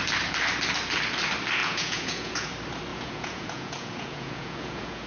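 A quick, irregular run of sharp taps for about three seconds, then a steady hiss of room noise.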